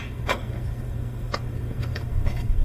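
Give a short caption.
Light, scattered metallic clinks and taps as the drive inverter's metal base plate and its mounting bolts are handled and set in place, over a steady low hum.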